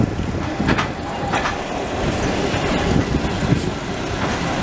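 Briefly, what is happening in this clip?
Narrow-gauge railway carriage rolling along the track, its wheels rumbling and clicking over rail joints and points, heard from on board.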